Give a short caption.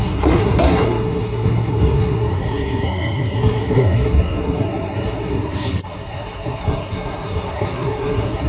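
Shinkansen train running on the track.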